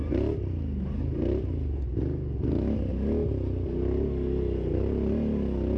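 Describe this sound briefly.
A 2014 Can-Am Outlander 800's V-twin engine revving up and down again and again under racing throttle, with frequent knocks and rattles.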